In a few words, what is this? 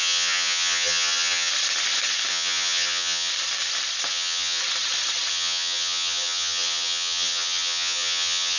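frying meat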